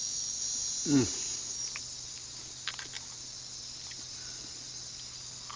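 Steady, high-pitched insect chorus, with a few light clicks of a utensil against a cast iron skillet. About a second in, one short, loud call slides down in pitch.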